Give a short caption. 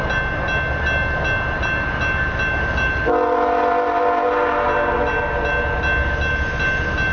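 Horn of a GE ES44AC diesel locomotive on an approaching train, sounding two long blasts.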